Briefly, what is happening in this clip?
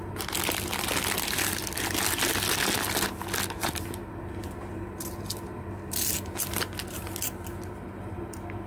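Plastic gift wrapping crinkling and tape tearing as a taped package is handled and unwrapped.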